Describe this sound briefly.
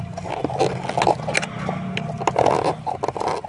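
Screwdriver turning a speaker mounting screw into its nut through a wooden speaker box: irregular sharp clicks and short scrapes of metal on metal and wood.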